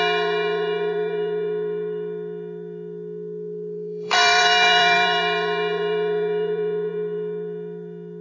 Rte de l'Église Saint-Martin, Montabard, France - Montabard - Église St-Martin
Montabard (Orne)
Église St-Martin
Le Glas
France métropolitaine, France, 22 September